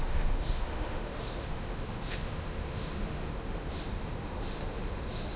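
Outdoor ambience: a short high chirp repeats about every three-quarters of a second, with a brief bird twitter about four seconds in. A low rumble on the microphone fades over the first second or two.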